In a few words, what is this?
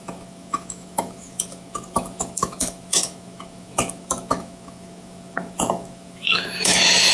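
keyboard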